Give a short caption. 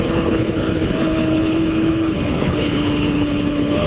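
Motorcycle engine running hard at speed under heavy wind noise, its pitch rising and falling slowly with a few sudden steps in between.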